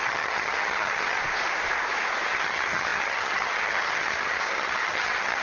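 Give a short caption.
Audience applauding, a steady, unbroken clapping that neither builds nor fades.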